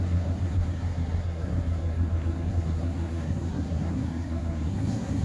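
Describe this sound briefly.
Old Miniarta medium bus's engine running with a steady low drone, smoky exhaust puffing from the tailpipe.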